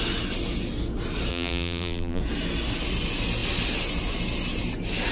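Breath being blown by mouth into inflatable balloon balls: a steady hiss of air. It breaks off briefly about a half, two and four and a half seconds in, as breath is drawn again.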